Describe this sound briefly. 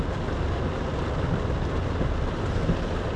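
Steady wind buffeting the microphone outdoors: a continuous low rushing rumble with no distinct events.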